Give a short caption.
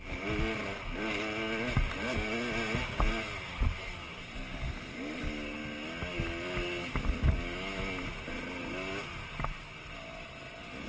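Dirt bike engine revving up and down over and over as it is ridden along a twisting wooded trail.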